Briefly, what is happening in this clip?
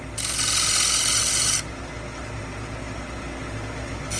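Wood lathe running with a steady motor hum while a bowl gouge cuts a spinning pecan bowl.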